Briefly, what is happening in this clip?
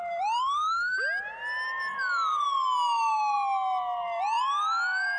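Ambulance siren wailing.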